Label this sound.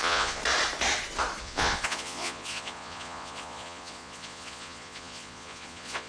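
footsteps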